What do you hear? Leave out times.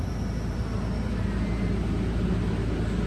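A vehicle engine running with a steady low rumble, slowly getting louder.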